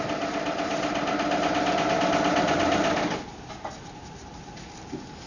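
Electric sewing machine running at speed, a fast even needle stroke over a motor hum, growing a little louder and then stopping abruptly about three seconds in.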